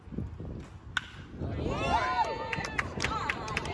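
A bat strikes a baseball with one sharp crack about a second in. Spectators then shout and cheer as the ball is put in play.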